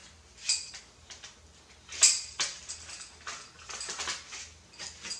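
Crossbow bolts being pushed into a pistol crossbow's seven-round magazine: a series of sharp clicks and clacks, the loudest about two seconds in.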